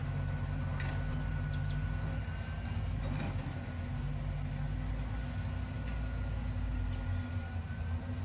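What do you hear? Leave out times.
Caterpillar 320 hydraulic excavator's diesel engine running under digging load, with a thin high hydraulic whine that steps slightly down and up in pitch as the boom and bucket work, and a few light clanks.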